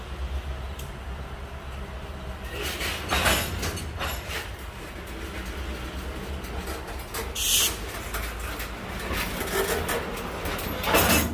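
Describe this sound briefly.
Freight train on the move: a steady low rumble of rolling cars, broken by a few sharp knocks.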